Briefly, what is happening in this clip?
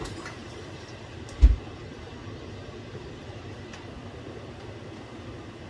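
Steady low kitchen hum.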